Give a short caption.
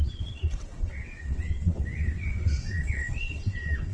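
Small birds chirping and twittering in quick, short calls over a steady low rumble.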